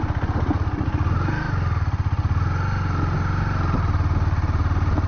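KTM Duke 250's single-cylinder engine running at low, steady revs.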